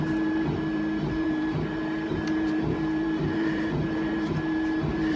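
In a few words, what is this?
machine hum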